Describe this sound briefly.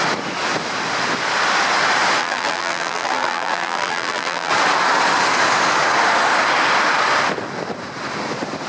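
Strong wind buffeting the microphone over rough, breaking surf.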